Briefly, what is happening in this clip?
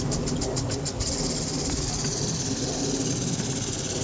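Impact lawn sprinkler spraying water.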